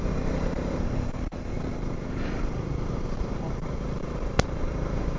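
Bajaj Dominar 400 motorcycle's single-cylinder engine running steadily while riding along a road, under a steady rush of wind noise. A single sharp click comes about two-thirds of the way through.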